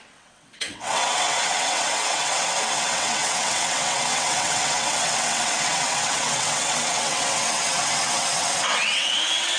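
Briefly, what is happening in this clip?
Compound miter saw cutting mahogany at 45 degrees.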